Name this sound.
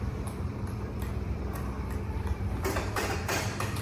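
knocks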